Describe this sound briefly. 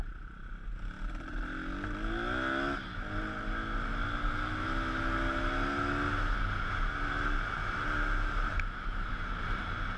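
Pit bike engine running under throttle on a dirt trail.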